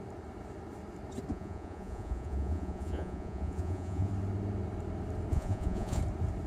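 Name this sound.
car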